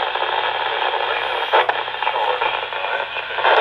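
TYT UV-8000D handheld transceiver's speaker playing a weak FM signal from a distant repeater: steady hiss and static with little intelligible speech, and a few brief crackles. The signal drops out briefly at the very start.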